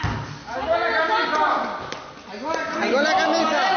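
Several people talking and calling out at once under a large covered hall's metal roof, with a single low thump just after the start.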